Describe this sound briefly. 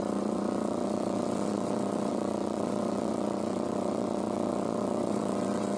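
A small engine running steadily.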